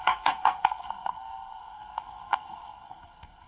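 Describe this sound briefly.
Sharp clicks and taps picked up by a handheld electret microphone and played back through a homemade audio circuit's small speaker.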